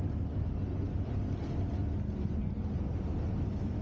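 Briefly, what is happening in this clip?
Motorboat engine running steadily at cruising speed, a low hum under the rush of churned water alongside the hull, with wind on the microphone.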